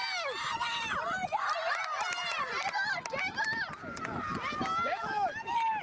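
Several high-pitched voices shouting over each other on a football pitch, with a few sharp knocks around the middle.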